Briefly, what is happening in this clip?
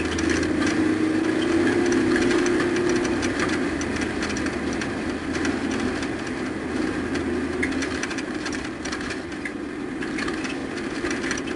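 Race truck's engine running at a fairly steady, slightly wavering pitch.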